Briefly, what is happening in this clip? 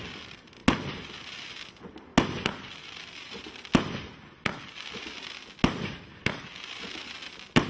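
A 64-shot firework cake firing in rapid succession.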